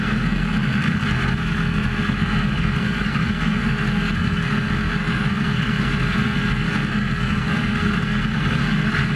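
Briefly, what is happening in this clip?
New Holland CR8070 combine harvester running steadily while harvesting maize, heard from inside the cab.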